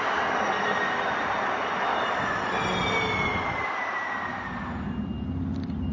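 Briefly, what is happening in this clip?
Siemens S70 light-rail trolley passing on the track.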